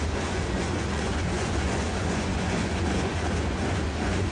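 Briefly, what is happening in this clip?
Covered hopper freight cars rolling steadily past on the track, shoved by a locomotive out of sight at the far end: a continuous rumble with wheels clicking over the rail joints, the clicks more frequent in the later part.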